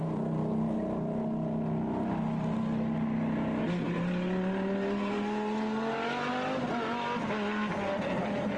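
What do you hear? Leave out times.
Lamborghini Gallardo GT3 race car's 5.2-litre V10 engine.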